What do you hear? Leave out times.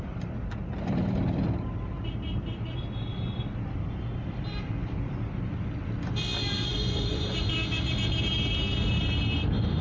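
Engine and road noise heard from inside a car in city traffic.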